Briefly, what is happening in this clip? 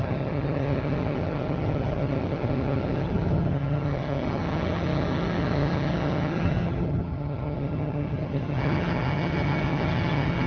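Motor scooter being ridden along the road: its engine runs under a loud, steady rush of air and road noise. The engine has just been topped up with oil after running dry.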